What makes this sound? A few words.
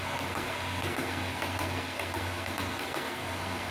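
computer keyboard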